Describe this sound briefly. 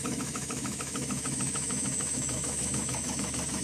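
HighTex 7273CNC-5020 automatic heavy-duty pattern sewing machine stitching polyester tie-down strap webbing. A few separate clicks come first.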